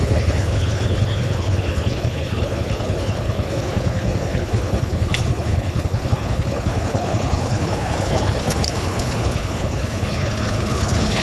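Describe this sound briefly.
A motorcycle running on the road with a steady low rumble.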